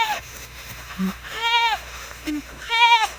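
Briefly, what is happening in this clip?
Domestic goats bleating.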